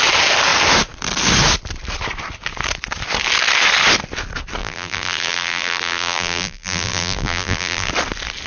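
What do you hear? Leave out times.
Wide hook-and-loop (Velcro) strips being pulled apart by hand over and over: loud, crunchy crackling rips that follow one another with only brief pauses.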